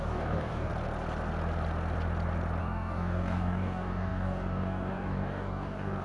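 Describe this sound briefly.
Boeing 737-800's CFM56 turbofan engines running as the airliner rolls along the runway.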